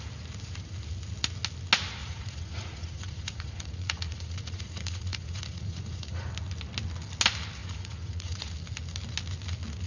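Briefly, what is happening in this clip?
Sausage sizzling on a grill grate over glowing charcoal.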